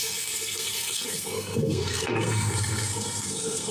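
Tofu frying in a little oil in a skillet, a steady sizzle. About two seconds in, a glass lid is set on the pan with a sharp knock.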